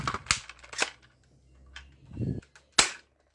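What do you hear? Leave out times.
A plastic toy pump-action gun being pumped and fired over and over: sharp plastic clacks and snaps.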